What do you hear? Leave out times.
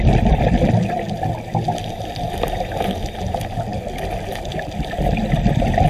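Muffled underwater sound picked up by a camera in its housing.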